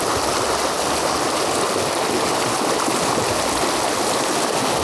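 Rushing creek water running over rocks in a shallow riffle: a steady rush.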